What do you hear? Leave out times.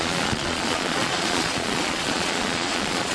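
High water pouring over a wooden weir into a churning pool: a loud, steady rush of falling water.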